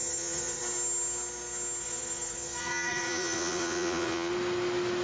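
CNC router and its dust collection running: a steady electric hum with a faint high whine. About two and a half seconds in, a higher whine and more hiss come in, and the sound gets slightly louder.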